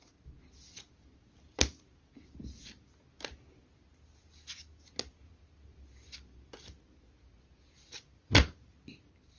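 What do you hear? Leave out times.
Pokémon trading cards being handled.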